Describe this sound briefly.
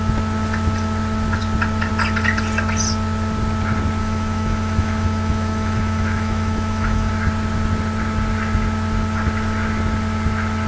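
Steady electrical hum made of several fixed tones.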